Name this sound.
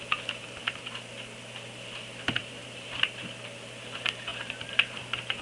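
computer keyboard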